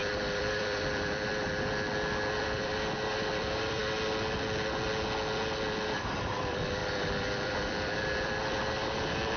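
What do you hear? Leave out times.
Small motorbike engine running under way at a steady speed.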